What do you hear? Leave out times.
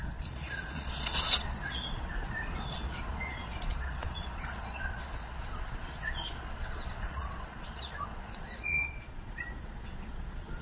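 Outdoor birdsong: several small birds chirping and calling in short, scattered notes, over a steady low background rumble.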